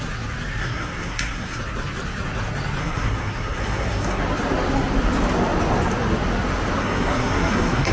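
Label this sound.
nail clipper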